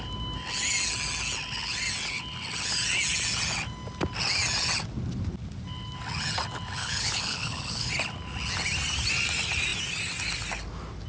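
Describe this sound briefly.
Axial SCX24 micro RC crawler's small electric motor and gearbox whining high-pitched as it drives over gravel.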